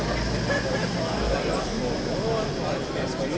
dieffenbachstraße: bürgersteig vor galerie baba berlin - the city, the country & me: pavement in front of the gallery baba berlin
pavement in front of the gallery baba berlin, opening of an exhibition, people talking
the city, the country & me: july 3, 2009
Berlin, Germany, 3 July, 23:31